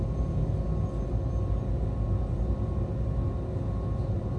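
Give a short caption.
Steady low rumble and hum inside the cab of a Siemens Vectron electric locomotive, with a faint steady tone over it.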